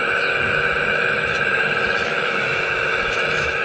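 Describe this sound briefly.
Steady electric whine of a 1:15-scale RC Hitachi ZX135US excavator's hydraulic pump, running at a constant pitch while the machine digs and dumps soil.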